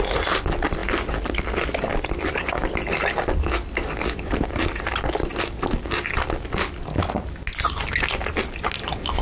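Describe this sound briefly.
Close-miked chewing of crispy pan-fried pollack-roe dumplings, with many small crunches of the fried skin all through the chewing.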